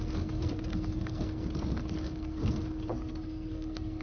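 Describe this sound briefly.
Tofaş Kartal's engine running as the car drives slowly over a dirt road, heard from inside the cabin as a steady low rumble with a constant hum.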